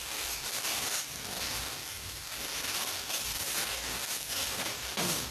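Aluminium foil crinkling and rustling as it is pressed and folded by hand around a wrapped piece of meat, with many small crackles and one sharper, louder crackle about five seconds in.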